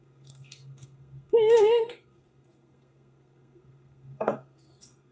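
Light crinkling of a plastic piping bag being handled. Near the end comes a knock, then a short, high scissors sound as scissors are readied to cut the bag's tip.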